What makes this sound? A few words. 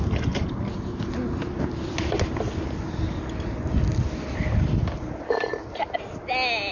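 child voice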